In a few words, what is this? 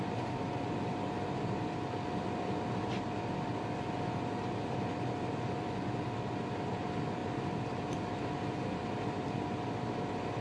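fan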